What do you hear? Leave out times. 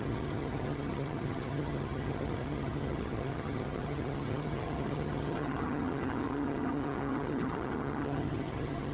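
Road noise inside a car cruising on a highway: a steady rush of tyres and engine.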